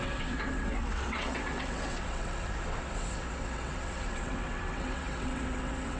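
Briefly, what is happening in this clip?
A radio-controlled scale-model Hitachi Zaxis 310 excavator runs with a steady motor hum while working its arm and tracks in sand.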